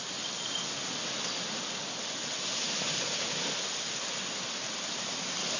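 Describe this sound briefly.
Small lake waves breaking and washing onto a sandy shore.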